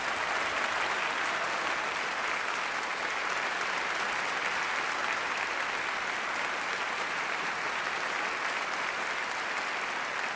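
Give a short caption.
Audience applauding.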